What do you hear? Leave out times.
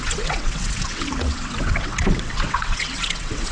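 Canoe paddling on calm water, with irregular paddle strokes and splashes, and birds calling now and then.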